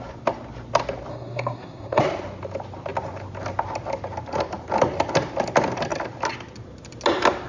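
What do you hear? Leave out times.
A hand screwdriver turning screws out of a plastic shredder housing.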